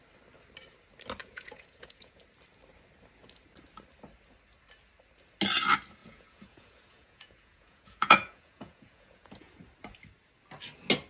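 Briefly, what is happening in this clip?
Metal utensils clinking, knocking and scraping against pots and dishes in scattered, irregular strikes.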